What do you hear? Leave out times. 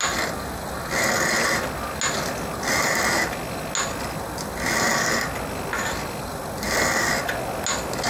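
Sharpening stone rubbed by hand over the top rake face of a high-speed-steel lathe tool.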